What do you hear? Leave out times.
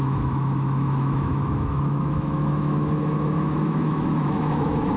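Vehicle engine running at a steady cruising speed, with road and wind noise.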